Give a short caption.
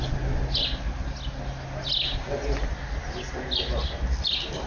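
A bird chirping outdoors.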